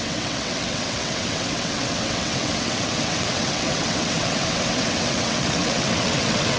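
Waterfall pouring down a rock face: a steady rush of falling water that grows gradually louder.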